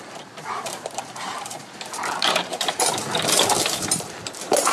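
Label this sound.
swing chains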